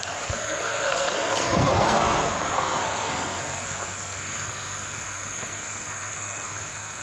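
Steady high-pitched drone of insects in the trees, with a broad rushing noise that swells about two seconds in and then eases off.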